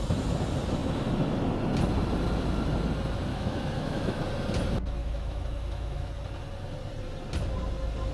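Trail motorbike engines running along with heavy wind rumble on the microphone, the sound changing abruptly a few times, about every two to three seconds.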